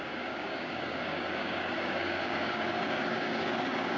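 Farm tractor's diesel engine approaching along a road, a steady drone growing gradually louder, with a brief click just after the start.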